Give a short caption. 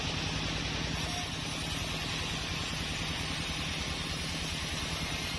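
Large band sawmill running steadily, its blade ripping lengthwise through a sonokeling (Indonesian rosewood) log to saw off a slab.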